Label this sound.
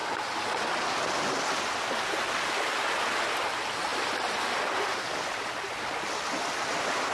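ocean waves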